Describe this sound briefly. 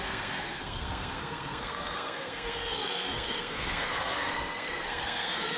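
Scale radio-controlled cars racing on asphalt: their motors whine up and down in pitch as the cars accelerate and brake, over tyre noise.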